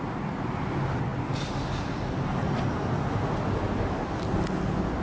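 Steady road traffic: passing vehicles' engines and tyre noise.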